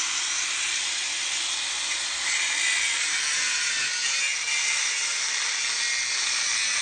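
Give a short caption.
Hercules 4-1/2 in. 7 amp angle grinder with a thin metal cut-off disc cutting through a quarter-inch-thick steel fence post.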